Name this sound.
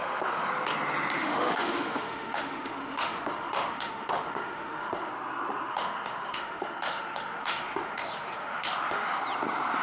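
footsteps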